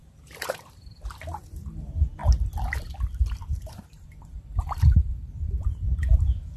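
Water splashing and dripping as a hand works in the shallows at the water's edge: a run of small, irregular splashes and drips, the loudest about five seconds in.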